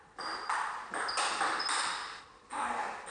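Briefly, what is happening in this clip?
Table tennis ball being hit back and forth, quick sharp clicks off paddles and the table in two long rallies.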